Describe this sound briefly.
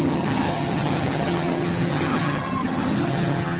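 Two Arctic Cat Wildcat side-by-sides racing flat out through a mud pit, their engines running hard at high, steady revs.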